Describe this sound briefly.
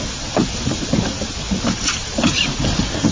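A steady high-pitched insect trill, with a few light knocks as plastic septic infiltrator chambers and corrugated pipe are handled in the trench.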